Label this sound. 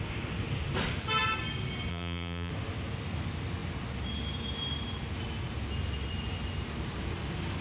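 traffic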